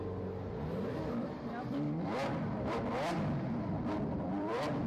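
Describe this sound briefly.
Lamborghini Centenario Roadster's naturally aspirated V12 revved while standing, in a series of quick rising blips with sharp exhaust cracks.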